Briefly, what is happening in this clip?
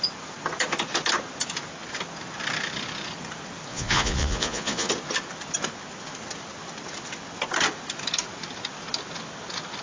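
Hand-tool work on metal parts: scattered clinks, clicks and rattles.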